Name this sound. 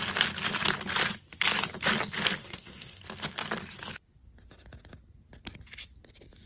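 plastic packaging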